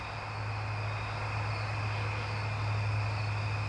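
Steady chorus of night insects such as crickets, a continuous high trill, over a steady low hum.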